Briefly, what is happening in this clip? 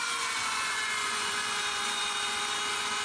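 Handheld power tool cutting an MDF board, its motor a steady high whine that sags slightly in pitch now and then, with the hiss of a dust extractor drawing through its hose.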